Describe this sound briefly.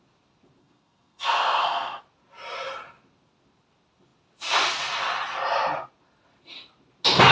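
A lifter's heavy breathing through a set of 100 kg barbell bench press reps.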